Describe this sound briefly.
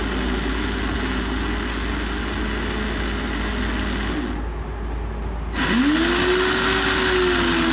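Small electric gearbox motor driving a homemade cardboard front axle through a chopstick driveshaft, a whine that glides up and down in pitch.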